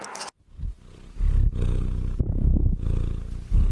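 A house cat purring close to the microphone. The purr starts about a second in and comes in low, rhythmic stretches with short breaks for breath.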